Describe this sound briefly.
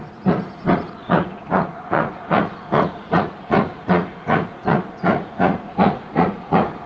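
Steam locomotive working hard on the approach.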